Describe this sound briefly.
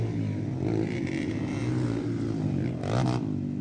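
Motocross dirt bike engines revving hard, the pitch rising and falling again and again as the riders throttle up and shift through the gears.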